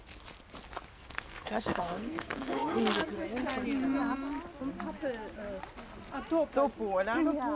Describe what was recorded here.
Audio documentation of an excursion to the forest with Ukrainian women and children